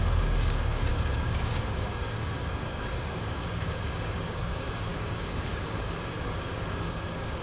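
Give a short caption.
Scania E400 double-decker bus heard from the upper deck: its diesel engine runs under load with a strong low rumble.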